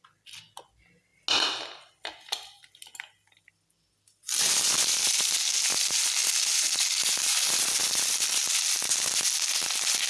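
A few faint clicks and knocks. Then, about four and a half seconds in, sliced onions and green chillies hit hot oil in a steel kadai (wok) and sizzle loudly and steadily.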